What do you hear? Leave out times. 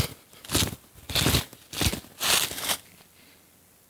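Footsteps crunching through dry fallen leaves: a quick run of steps.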